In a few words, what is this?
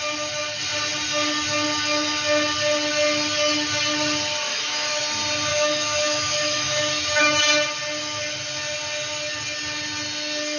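CNC router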